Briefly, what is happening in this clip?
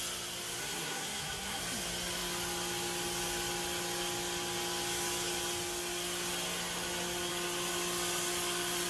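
Foam spraying from a low-pressure foaming system's trigger gun and wand: a steady hiss of the foam jet. Under it is a steady machine hum made of several held tones.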